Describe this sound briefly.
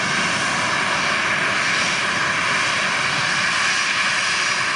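Boeing 737-800's CFM56 jet engines running at taxi power as the airliner taxis by, a steady rushing whine with faint held tones.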